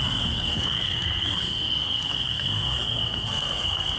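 Night chorus of crickets: a steady, unbroken high trill at one pitch, with a faint low rumble underneath.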